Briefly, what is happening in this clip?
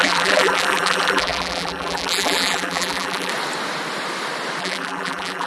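River water rushing and washing close to the microphone at the surface of a packraft.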